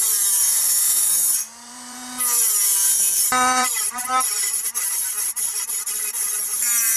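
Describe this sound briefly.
Cordless Dremel 8220 rotary tool with a cut-off wheel grinding down the lip of a rivnut in a bicycle frame. The motor's high whine dips in pitch each time the wheel bites the metal, with a harsh grinding hiss over the cuts, in several short bouts.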